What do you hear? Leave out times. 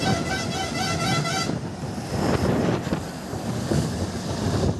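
Steady road and wind noise from a vehicle crossing a steel truss bridge deck, with wind buffeting the microphone.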